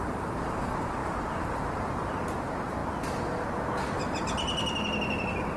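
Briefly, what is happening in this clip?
White-throated kingfisher calling from a perch.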